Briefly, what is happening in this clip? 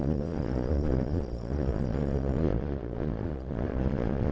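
Wind buffeting the microphone over a rushing river: a loud, low, uneven rumble.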